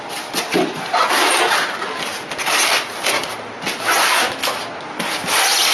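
Styrofoam packing blocks rubbing and scraping against each other as one is worked out of the foam tray, in several short bursts with a brief squeak about half a second in; the loudest scrape comes near the end.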